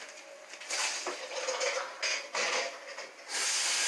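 Sweet corn being tipped out of the can into a colander in the kitchen sink, with clattering and two sharp knocks of the can. About three and a half seconds in, the tap is turned on and water runs steadily over the corn in the colander.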